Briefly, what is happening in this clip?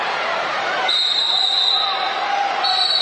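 Wrestling referee's whistle, two short steady blasts.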